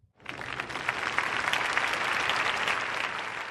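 Audience applauding. The clapping starts about half a second in after a brief silence, holds steady, eases slightly near the end and is cut off abruptly.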